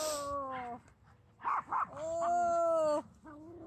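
A bulldog on its back, having its belly rubbed, making long drawn-out whining vocalisations: three of them, the first sliding down in pitch, the second the longest and loudest. A couple of short sharp sounds come about one and a half seconds in.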